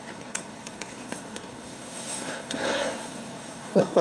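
Light clicks and taps of a plastic model car body being set down and handled on a cutting mat, then a soft rustle as the hands move away. Two short, sharper sounds come close together near the end.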